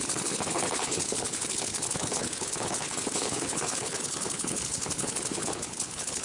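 Rapid, continuous paintball marker fire, many shots a second, with the pops running together into a steady rattle.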